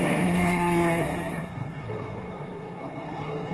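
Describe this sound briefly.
Porsche 911 GT3 Cup race car's flat-six engine at racing speed, heard from inside the cockpit: the pitch climbs and drops in steps with each gear change.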